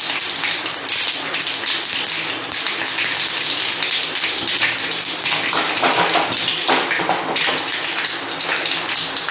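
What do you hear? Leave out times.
Mustard seeds spluttering in hot coconut oil in an aluminium kadai: a dense, steady crackle with sharper single pops as the seeds burst, the sound of tempering.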